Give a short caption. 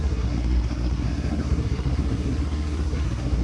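Kawasaki Ninja 300's parallel-twin engine running steadily at low revs as the motorcycle rolls slowly along.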